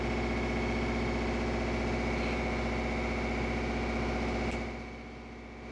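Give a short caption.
A motor running steadily.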